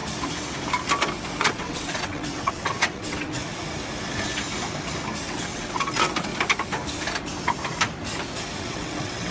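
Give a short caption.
Automatic wood dowel-hole drilling machine running: a steady hiss and hum.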